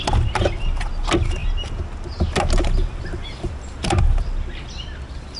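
A few scattered sharp knocks and clicks, about five over six seconds, over a steady low rumble.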